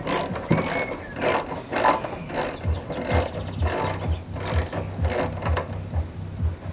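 Ratchet wrench clicking in repeated back-and-forth strokes, about two a second, while a nut is undone and counter-held on the scooter's engine mount; the clicking stops about five and a half seconds in. A low, regular knocking runs under it in the second half.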